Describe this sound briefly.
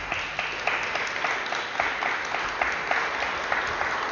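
Concert audience applauding after a cello performance.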